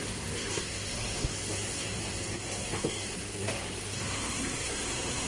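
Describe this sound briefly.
Automatic cap-strap sewing machinery running, a steady hum under a constant hiss.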